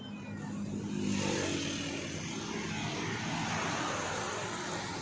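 Passing road traffic: a motor vehicle's engine hum rising as it goes by, then a steady rush of traffic noise. A kitten mews faintly at the very start.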